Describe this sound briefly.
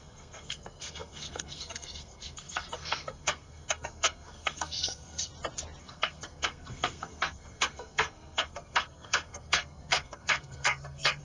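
Newborn miniature Zebu calf suckling at its mother's teat.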